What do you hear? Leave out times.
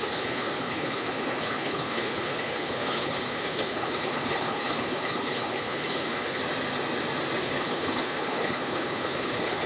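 Gas blowtorch burning with a steady, even rushing hiss as it heats a copper tank tube to silver-soldering temperature.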